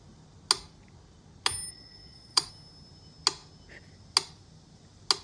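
Sharp, evenly spaced ticks about once a second, seven in all. Two of them are followed by a brief bell-like ring.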